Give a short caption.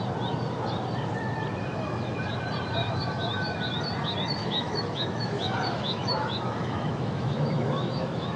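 Forest ambience: several birds chirping and singing in runs of quick, high repeated notes, with a few short whistles, over a steady background hiss.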